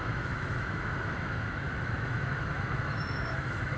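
Dense motorbike and scooter traffic at a crawl in a jam: many small engines idling and running at low speed together, a steady even sound with no single event standing out.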